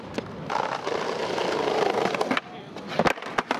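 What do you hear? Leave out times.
Skateboard wheels rolling on stone paving in long stretches with short breaks, with scattered sharp clicks and knocks from the board.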